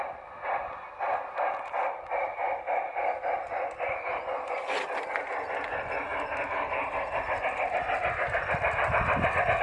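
LGB Mogul battery-powered G-scale model steam locomotive running along garden track toward the listener, with a rhythmic chuff about three times a second that blurs into a denser, louder running sound as it nears. A low rumble of the wheels builds toward the end, and there is a single sharp click about halfway through.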